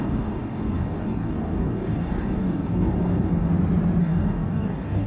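City street traffic noise with a vehicle engine's low hum, swelling to a peak about three and a half to four and a half seconds in and then easing off.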